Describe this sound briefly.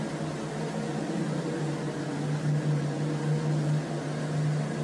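A steady mechanical hum with a low drone under an even hiss, holding at the same level throughout.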